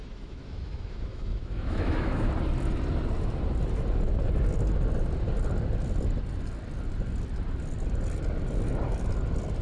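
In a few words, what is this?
jet engine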